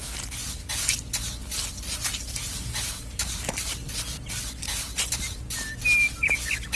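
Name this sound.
trowel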